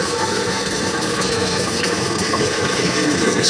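Tap water rushing steadily through a small home-made Tesla disc turbine built from CDs, the turbine running at full water pressure, with a faint steady hum under the water noise.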